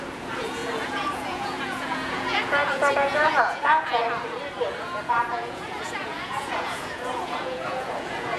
Kaohsiung Station, Taiwan - Railway platforms